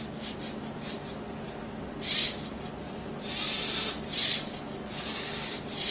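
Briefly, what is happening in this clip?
A felt or ballpoint pen scratching across paper in short, irregular strokes, about eight of them, as a LEGO Mindstorms NXT 2.0 pen plotter draws characters, over a faint steady hum from its motors.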